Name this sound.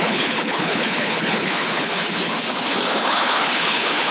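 engine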